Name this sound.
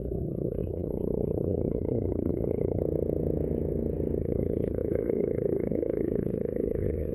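engine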